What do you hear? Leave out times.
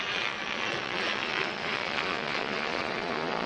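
Engines of a seven-ship formation of CASA C-101EB Aviojet trainers flying past, a loud, steady rush of jet noise.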